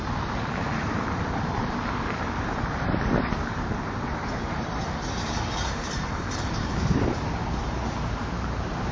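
Steady city street traffic noise, with two brief louder moments, a little before three and a half seconds in and again about seven seconds in.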